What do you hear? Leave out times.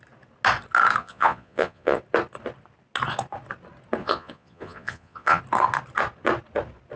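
Close-miked biting and chewing of black slate bars.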